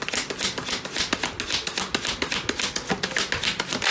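Tarot deck being shuffled by hand: a rapid, even run of card slaps, about six a second, with one louder snap near the end.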